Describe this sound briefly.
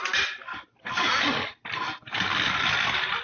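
Green plastic toy tractor pushed across a hard vinyl floor: rattling and clicking in several noisy bursts.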